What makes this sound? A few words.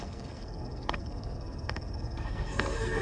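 train whistle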